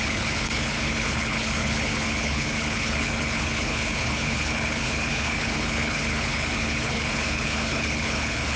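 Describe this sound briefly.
Hawker Hurricane's Rolls-Royce Merlin V12 engine running steadily at full power through the takeoff roll and climb-out, heard from inside the rear cockpit, with a steady high whine through it.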